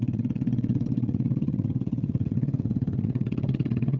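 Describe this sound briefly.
A running engine droning steadily and evenly, with no change in pitch or level.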